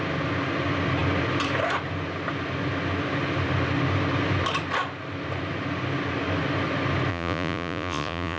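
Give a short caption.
Steel ladle stirring chunks of pork and potato in an aluminium pressure cooker, knocking sharply against the pot about half a dozen times, over a steady hum.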